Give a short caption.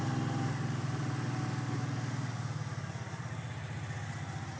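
A 4x4 vehicle's engine running steadily as it drives along.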